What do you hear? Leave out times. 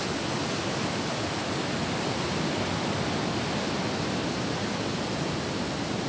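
Ocean surf breaking on a sandy beach, heard as a continuous, even rushing noise.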